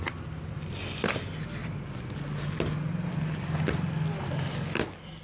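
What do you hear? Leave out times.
Cardboard box and plastic-wrapped plants being handled during unpacking.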